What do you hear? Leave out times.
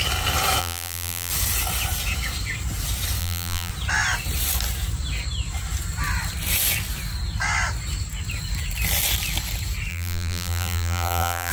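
Dry fine vermicelli strands crackling and rustling as hands break them up in a bowl, in short repeated bursts over a faint steady outdoor rumble.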